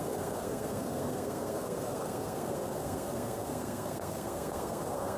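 Cricket-ground crowd ambience, low and steady, with one sharp crack of bat striking ball about three and a half seconds in; the crowd starts to swell right at the end.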